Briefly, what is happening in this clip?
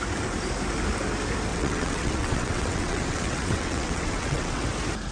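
Toyota Fortuner 3.0 D-4D turbodiesel driving through a shallow, rocky stream, its tyres splashing and churning the water. The sound grows louder as the vehicle comes close.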